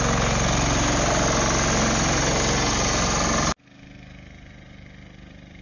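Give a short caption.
Single-cylinder diesel engine of a small patpat farm vehicle running close by and loud.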